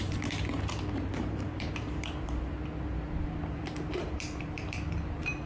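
Spatula tapping and scraping against a cut-glass bowl while stirring curry powder into liquid. Quick, irregular clicks come in two bursts, some leaving a brief glassy ring, over a steady low hum.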